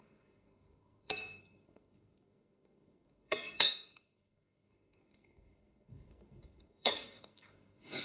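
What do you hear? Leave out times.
Close-up eating sounds: a man chewing chicken and potatoes in broth, in separate short mouthfuls with pauses, and cutlery clinking against a bowl.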